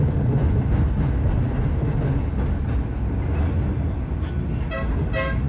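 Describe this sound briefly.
Blackpool Balloon 700, a 1930s English Electric double-deck tram, running along street track, heard from inside the front cab as a steady low rumble of motors and wheels.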